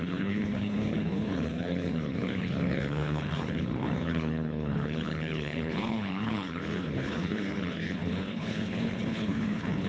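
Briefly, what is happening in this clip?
Several motocross dirt bike engines revving up and down at once, their pitches overlapping and rising and falling continuously.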